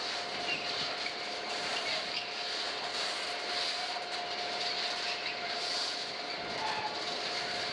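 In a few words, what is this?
freight train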